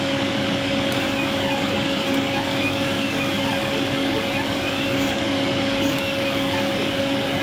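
Chinese CO2 laser cutter running a cutting job: a steady whir and hum from its fans and pump, with a faint motor whine that rises and falls over and over as the head moves around small circles. The cutter is working again after its tube and high-voltage power supply were replaced.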